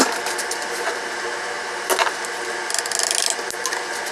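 Small kitchen handling sounds: a few sharp clicks and taps of containers against the counter and a small glass cup. About three seconds in comes a brief, rapid, crisp rattle as ground sesame goes into the cup of sauce.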